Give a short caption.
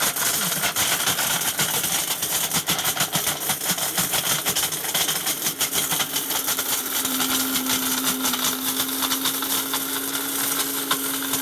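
Sujata mixer grinder running at full speed, grinding whole dried turmeric roots in its steel jar.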